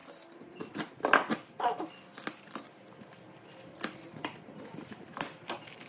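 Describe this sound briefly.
Irregular metallic knocks and clinks of hand tools striking and working the stator of a burnt three-phase electric motor while its old copper winding is removed.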